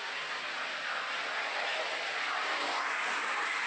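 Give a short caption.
Water spraying hard onto the shower floor as air-conditioner parts are washed.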